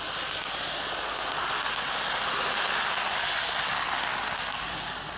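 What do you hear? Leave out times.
Greenmax N gauge Tobu 6050 series model train running on TOMIX track.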